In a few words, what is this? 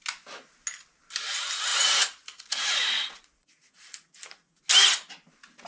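drill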